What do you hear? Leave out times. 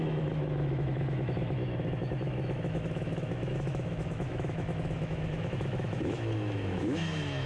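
Yamaha RD350's two-stroke parallel-twin engine running under way on the road, fitted with freshly installed CNC-machined cylinder heads. Its pitch holds fairly steady for long stretches.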